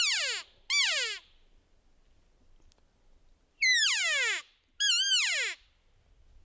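Cow elk calls blown on a hunter's elk call: four loud mews, each a short squeal that falls steeply in pitch, two about a second apart at the start and two more about three and a half and four and a half seconds in.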